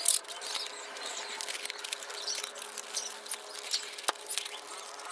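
Clear plastic tape and film crinkling and rustling as it is handled and peeled on a foam part, with scattered small clicks.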